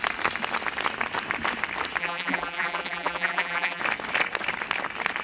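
Crowd applauding: many people clapping steadily.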